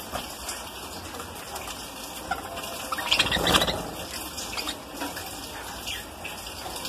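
Budgerigars chattering in short chirps, with a louder flutter of wings about three and a half seconds in as one flies close past.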